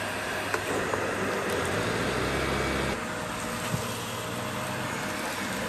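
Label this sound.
vacuum cleaner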